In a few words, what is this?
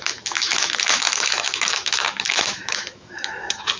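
plastic bag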